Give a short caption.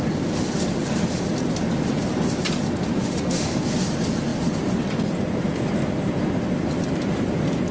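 Steady cabin noise of an Airbus A380 in flight, a low even rush of air and engines, with a few faint clicks.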